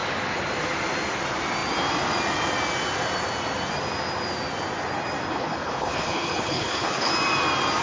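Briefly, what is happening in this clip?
Electric motor and propeller of a Durafly T-28 V2 radio-control plane whining in flight, the pitch wavering slowly up and down as it flies around.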